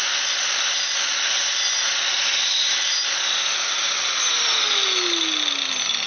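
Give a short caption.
Ozito angle grinder running at full speed with a diamond blade cutting into a clay brick, a steady high whine.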